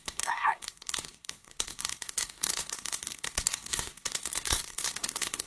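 Ground fountain firework spraying sparks, with a dense, rapid crackle of popping stars.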